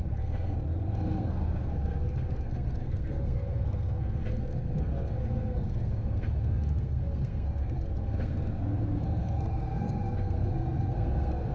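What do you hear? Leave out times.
ATV engine running steadily while riding along a sandy dirt trail, a constant high whine over the engine note, with scattered small clicks.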